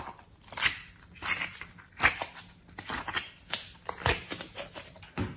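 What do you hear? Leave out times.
Hands squeezing, stretching and folding soft slime, making irregular sticky clicks and crackles.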